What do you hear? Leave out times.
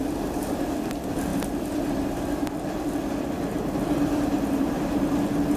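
CTA Blue Line 2600-series rapid-transit car running at speed, heard from inside the car: a steady rumble of wheels on rail with a low hum, swelling now and then.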